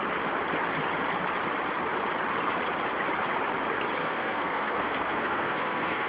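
Steady rush of shallow river water flowing, an even noise with no separate splashes standing out.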